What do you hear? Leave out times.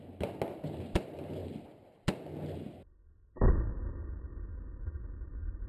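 Rifle shots on a shooting range.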